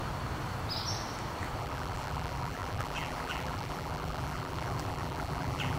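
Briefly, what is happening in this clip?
Water shaken from wet tree leaves by the wind, falling like rain and pattering steadily on a fabric patio umbrella. A few short bird chirps come through.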